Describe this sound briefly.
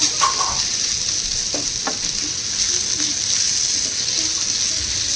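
Bitter gourd, onion and tomato curry sizzling steadily in a pan while a spoon stirs it, clinking and scraping against the pan.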